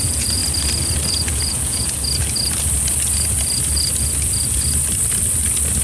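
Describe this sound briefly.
Night insects: a steady high-pitched drone.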